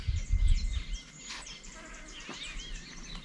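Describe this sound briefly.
Many wild birds chirping and calling at once, overlapping short calls.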